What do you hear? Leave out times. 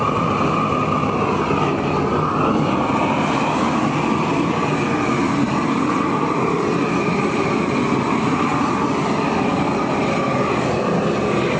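Long-handled gas torch burning with a loud, steady roar as its flame heats a bronze cymbal for annealing.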